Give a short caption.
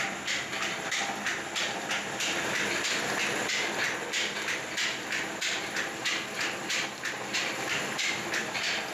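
Mewar belt-driven flour mill (chakki) running while grinding wheat, a steady mechanical noise with a rapid, regular clatter.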